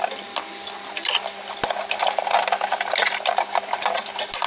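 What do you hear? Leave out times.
Electrolysis rust-removal bath in a washing-soda solution fizzing: gas bubbles streaming off the hatchet head and electrodes and popping at the surface in dense, irregular crackling clicks over a faint steady hum.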